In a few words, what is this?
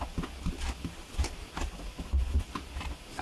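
clicks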